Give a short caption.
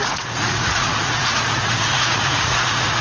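Carnival horror train ride car running along its track: a steady low hum under constant rattling noise.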